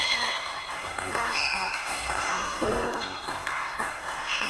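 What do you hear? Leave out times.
Table tennis rally.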